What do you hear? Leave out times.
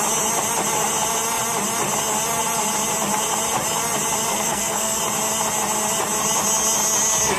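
Small battery-powered portable USB blender motor whirring as it spins its blade through mandarin juice.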